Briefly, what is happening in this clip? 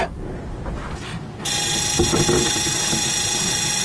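Lyman Gen6 powder dispenser throwing a charge: a few clicks as the pan goes onto the scale.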